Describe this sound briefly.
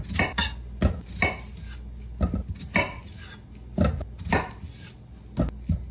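Kitchen knife cutting peeled potatoes in half on a wooden cutting board.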